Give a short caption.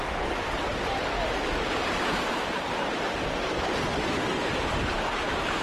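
Small sea waves breaking and washing up a sandy shore in a steady, swelling hiss.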